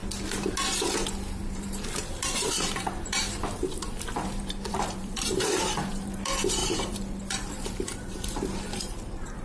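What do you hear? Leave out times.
A spoon stirring and scraping around a pressure cooker, mixing ginger-garlic paste into frying goat head pieces in irregular strokes, with a faint sizzle underneath.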